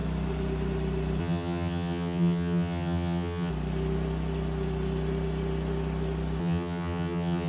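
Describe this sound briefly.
Big Red XP portable band sawmill running steadily, its engine under load as the band blade cuts through an oak log. The sound is an even, unbroken hum with no rise or fall.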